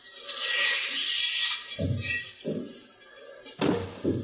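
Handling noise from a rusty crescent-bladed iron cleaver turned over in gloved hands. A rubbing rustle runs for the first couple of seconds, followed by a few soft knocks and one sharper tap a little before the end as the blade touches the table.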